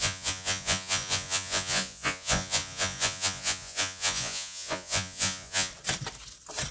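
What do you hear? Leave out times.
Chef's knife chopping spring onions on a wooden cutting board.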